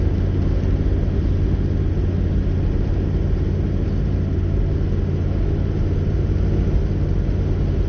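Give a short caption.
Chainsaw engine revving up and down, its pitch rising and dipping repeatedly as it is worked against a fallen branch.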